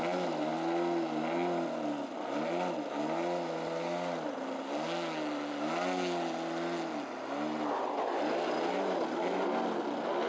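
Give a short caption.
Radio-controlled aerobatic model airplane's motor and propeller running, the pitch rising and falling again and again.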